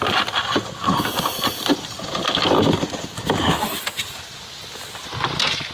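Hands working a wire in under the plastic dashboard and pillar trim of a car: irregular rustling, scraping and light knocks on the hard plastic, loudest about three seconds in, with a sharp click near the end.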